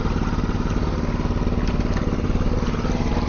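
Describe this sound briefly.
Small boat engine running steadily, a constant even drone with a few faint clicks over it.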